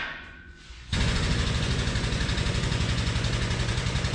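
A sharp metal clang with a fading ring. About a second in, a power impact tool starts hammering rapidly and loudly on the engine and subframe assembly, runs for about three seconds and stops abruptly.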